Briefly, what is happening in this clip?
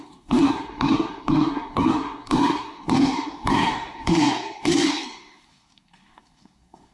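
Rubber handle of a mallet tapping a piston down through a band-type piston ring compressor into a Toyota 2JZ engine block's cylinder bore.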